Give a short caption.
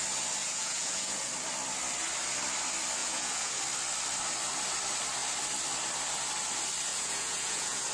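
Gas-powered 7000 PSI belt-drive pressure washer with a Honda engine running steadily. Its high-pressure water jet hisses continuously as it blasts paint off the metal frame of a line-striping machine.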